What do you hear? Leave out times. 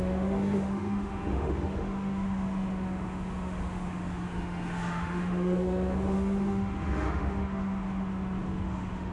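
Audi S6 engine heard from inside the cabin while driving at steady cruising revs, a low even drone that shifts slightly in pitch a few times.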